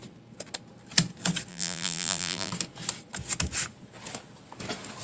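Blue painter's tape being torn and pressed onto a drawer: irregular crackling rips and small clicks, on and off.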